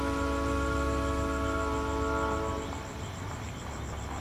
El Maestro, Monte Caseros, Corrientes, Argentina - Tren fantasma
Grabado a medianoche, desde la ventana de un hotel donde me encontraba hospedada por un trabajo temporario, es del 2013. Hasta ahora no tengo una explicación lógica de por qué suena esto de esta manera. Lo llamé tren fantasma porque es lo más verosímil que encontré. Lamento que la ubicación no sea exacta pero no recuerdo el nombre del hotel, igualmente era en el centro del pueblo. 2.0 Zoom H4N mics incorporados
15 January 2013